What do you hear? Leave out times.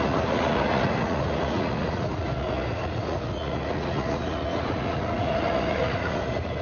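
Double-stack intermodal well cars rolling past at speed: a steady rumble with wheel clicks over the rail joints and a sustained wheel squeal.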